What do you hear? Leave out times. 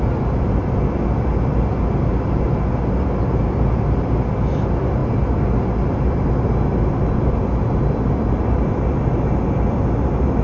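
Steady cabin noise inside a Boeing 757-200 descending on approach: a low rumble of the engines and the air rushing past the fuselage, with a faint steady hum running through it.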